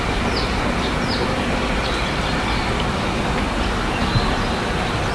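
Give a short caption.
Steady outdoor background noise.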